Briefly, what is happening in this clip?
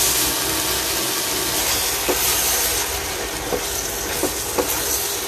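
Drumstick and tomato sizzling quietly in a frying pan on an induction cooktop, with a steady hum underneath and a few light clicks spread through.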